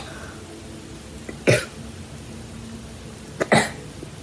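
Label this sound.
cough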